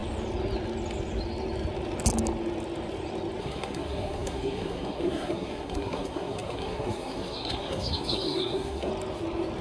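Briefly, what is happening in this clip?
Bicycle rolling along a tarmac path: a steady tyre hum over a low rumble.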